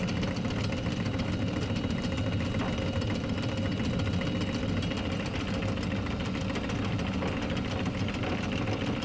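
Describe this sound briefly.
A sailing yacht's inboard diesel engine running steadily at low revs while the boat manoeuvres slowly into its berth.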